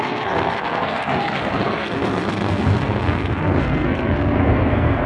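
Eurofighter Typhoon's twin EJ200 jet engines in a display pass, a continuous loud jet roar whose low rumble deepens and strengthens from about halfway through.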